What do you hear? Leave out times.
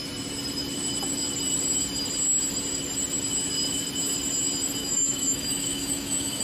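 Steady mechanical whine and hum of machinery running in the background, with several high steady tones over a low hum.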